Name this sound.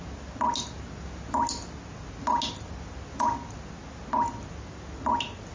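dripping water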